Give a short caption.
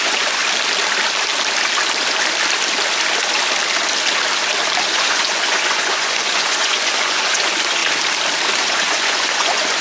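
Small rocky woodland brook running: a steady rush and babble of flowing water.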